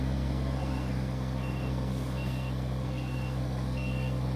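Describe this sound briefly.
John Deere 35D mini excavator's diesel engine running steadily.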